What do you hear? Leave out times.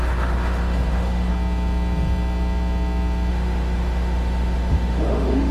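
Steady electrical mains hum with many evenly spaced overtones.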